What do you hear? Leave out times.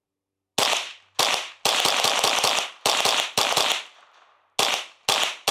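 Unsuppressed Ruger 10/22 semi-automatic .22 LR rifle fired rapidly.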